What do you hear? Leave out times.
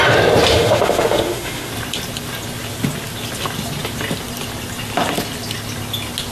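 Hands working the wiring connectors and hoses on a motorcycle fuel tank.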